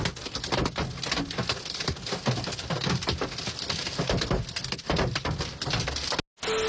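Hailstones pelting a car's cracked windshield and roof, heard from inside the cabin: a dense, rapid clatter of sharp hits. Near the end the clatter cuts off, and a brief steady hiss with a steady tone plays for under a second and stops abruptly.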